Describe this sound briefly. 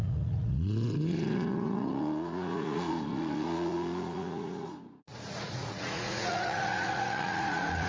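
Nissan GT-R R35's twin-turbo V6 revving hard through an aftermarket Armytrix exhaust, in several separate clips cut sharply together.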